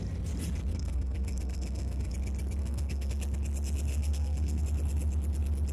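Diesel engine of an EMD SD24 locomotive, a turbocharged V16, running as heard from inside the cab as a steady low drone. About three and a half seconds in it gets louder and takes on a rapid, regular pulse.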